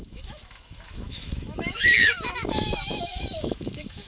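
Young grey seal calling from its transport cage as it is carried, one bleating wail about halfway through that rises and falls, trailing off lower, over the knocking of the cage being handled.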